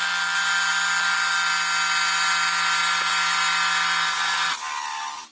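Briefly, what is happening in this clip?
Black walnut sphere being turned on a wood lathe, with a tool cutting and scraping the spinning wood in spells over a low machine hum.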